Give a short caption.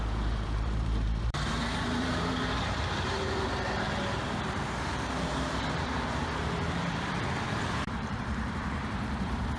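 Heavy dump trucks' diesel engines running as they drive past, over steady road and traffic noise.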